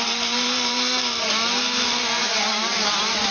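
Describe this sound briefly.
Several chainsaws revving up and down over and over, each saw's pitch rising and dropping again with every quick cut as they limb poles studded with stick branches, the saws overlapping without a break.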